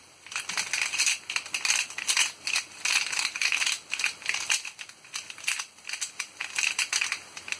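X-Man Volt Square-1 puzzle being scrambled: a quick, irregular run of small plastic clicks and clacks as its layers are turned and sliced, starting about half a second in.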